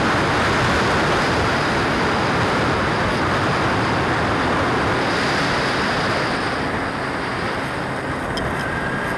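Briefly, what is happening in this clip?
Loud, steady rush of airflow and propeller noise picked up by a camera mounted on an RC Extra 300 aerobatic plane in flight.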